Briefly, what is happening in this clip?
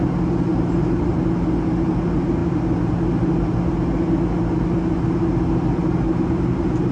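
Steady cabin drone of a Boeing 737 airliner: a constant low engine hum with a couple of held tones under the rush of airflow, heard from inside the cabin.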